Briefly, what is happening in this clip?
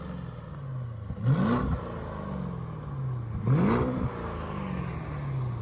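Audi SQ7's twin-turbo 4.0 V8 through a resonator-deleted exhaust (CTS Turbo resonator deletes, factory downpipes and cat-back).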